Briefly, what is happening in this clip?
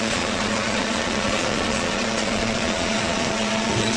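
Steady machinery noise in a workshop.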